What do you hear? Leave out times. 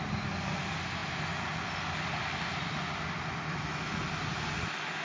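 Komatsu D65PX crawler bulldozer's diesel engine running under load as it pushes soil.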